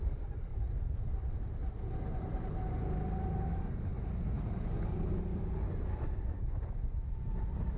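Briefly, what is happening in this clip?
Go-kart running at speed through corners, its engine note rising and falling faintly under heavy wind buffeting on the onboard camera's microphone.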